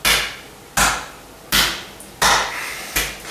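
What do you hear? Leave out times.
A man beating his bare chest with his fists.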